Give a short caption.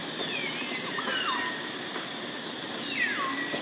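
Animal calls.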